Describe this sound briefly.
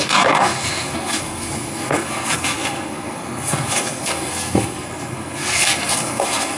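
Gloved hands handling the plastic case of an Asus GL502VT laptop on a wooden table.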